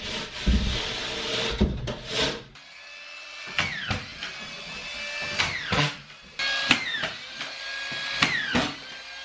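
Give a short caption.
Quick runs of knocks and taps from a screwdriver probing a plasterboard ceiling to locate the joists.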